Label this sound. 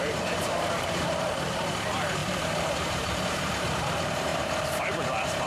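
car engine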